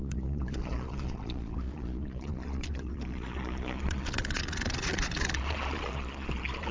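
Conventional fishing reel being cranked with short clicks, while a hooked blue catfish splashes at the surface beside the boat, over a steady rumble of wind on the microphone.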